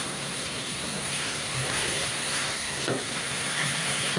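Minced chicken sizzling in a wok as it is stir-fried with a silicone spatula, a steady hiss, with one short sharp knock about three seconds in.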